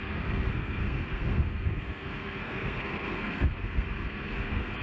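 Large Caterpillar crawler bulldozer's diesel engine running steadily as the machine tracks through shallow floodwater, with wind buffeting the microphone.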